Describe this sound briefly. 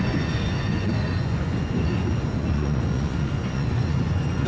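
Norfolk Southern maintenance-of-way work train of camp cars and equipment cars rolling through, a steady low rumble with steel wheels squealing on the rail.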